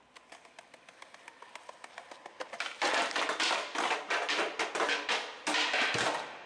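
Skateboard rolling in over paving with a run of clacks that grow louder, then grinding along a ledge for about three seconds, loud and rough, fading out near the end.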